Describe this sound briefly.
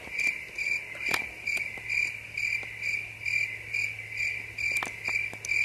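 Steady cricket-like chirping.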